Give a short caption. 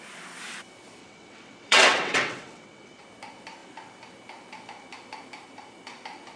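A cloth wiping a countertop in three soft swishes.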